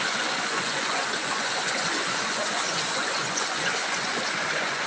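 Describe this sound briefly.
Fast river water rushing and splashing over and between boulders, right at the microphone: a steady, unbroken rushing.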